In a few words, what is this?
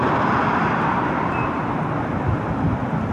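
vehicle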